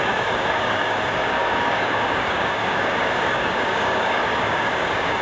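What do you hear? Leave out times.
Frecciarossa high-speed electric train passing at speed: a steady, loud rush of wheel and air noise with a faint whine running through it.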